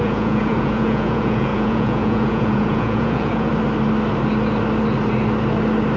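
Volvo FMX truck's diesel engine running steadily at constant speed, a continuous hum with one strong steady tone.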